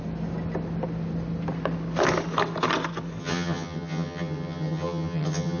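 Wiring harness and pull tubing handled and drawn through the vehicle body: light rustling with scattered short clicks and a cluster of knocks around the middle, over a steady hum.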